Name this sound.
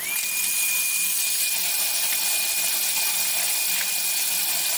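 vacuum cleaner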